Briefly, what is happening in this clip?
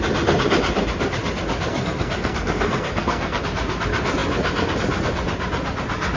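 Passenger coaches of a steam excursion train rolling slowly past, their wheels clacking and rumbling over the rail.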